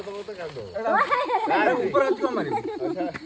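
Several people talking and calling out over one another, getting louder and busier about a second in. Behind them runs a steady high chirring of crickets.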